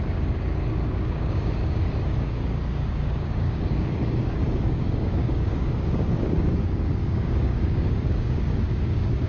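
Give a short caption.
Wind buffeting the microphone of a Suzuki Grasstracker Big Boy motorcycle on the move, with its single-cylinder engine running steadily underneath.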